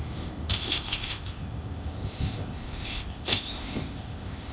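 A small stack of Pokémon trading cards handled and squared up between the hands: soft card rustles with two brief clicks, the sharpest about three and a half seconds in.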